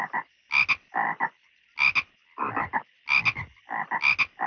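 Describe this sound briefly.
Frogs croaking in a pond.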